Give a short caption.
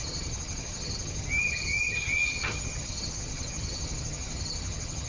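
Woodland ambience: a steady high insect trill.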